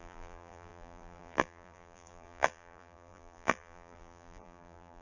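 A tree trunk struck hard three times, about a second apart: sharp wood knocks of the kind used to call for a reply.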